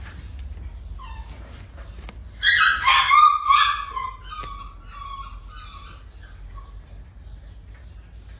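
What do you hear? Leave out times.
Shih Tzu puppy yipping.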